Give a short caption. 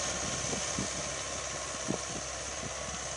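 Belarus MTZ-82 tractor's four-cylinder diesel engine running steadily as it pulls a spring-tine cultivator through the soil.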